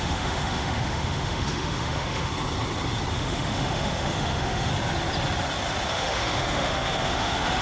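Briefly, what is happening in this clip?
Freightliner Cascadia semi tractor's diesel engine running steadily at idle.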